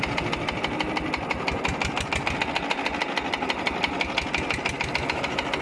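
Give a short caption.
1977 Andoria S301D single-cylinder diesel catching on the hand crank after five years standing.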